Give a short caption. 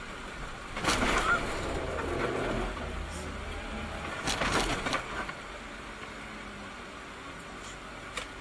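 Steady engine and road noise from inside a minibus driving on a wet road.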